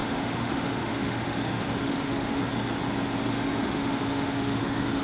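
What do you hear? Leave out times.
LK Machinery TC-1200 vertical CNC drill-tap center running: a steady machine hum with one constant tone over an even hiss.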